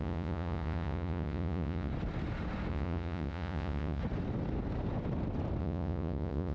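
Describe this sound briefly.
Ford Crown Victoria V8 stock cars running laps on a dirt track, the engines rising and falling in pitch as they circle.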